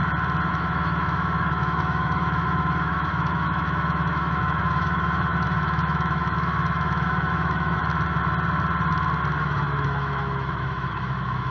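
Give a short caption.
Steady drone of a Cessna light aircraft's engine and propeller inside the cabin in cruise.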